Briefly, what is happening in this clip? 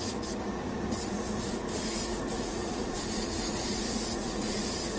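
Aerosol can of wax and grease remover spraying onto a plastic AR-15 pistol grip.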